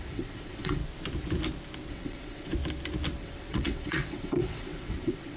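Computer keys pressed: scattered light clicks, with two louder clicks a little past four seconds and about four and a half seconds in.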